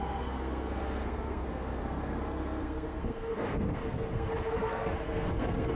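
Hankyu electric trains. First a steady low hum from the train at the platform. From about two and a half seconds in, train wheels knock irregularly over rail joints and points, under a steady whine, as a train approaches.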